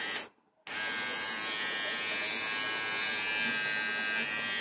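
Nova NG1090 cordless hair trimmer's motor running with a steady buzz: switched on for about a second, off for a moment, then on again for about four seconds before being switched off. Little sound for a powerful motor.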